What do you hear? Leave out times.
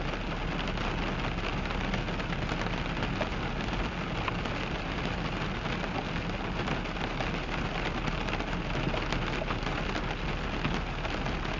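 Steady rain pattering on a car, with an even low rumble underneath and a few slightly louder drops.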